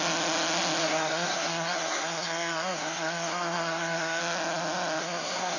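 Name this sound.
power tool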